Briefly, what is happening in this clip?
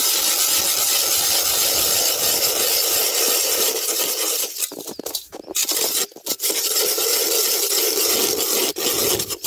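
Hand-cranked ice auger boring into lake ice.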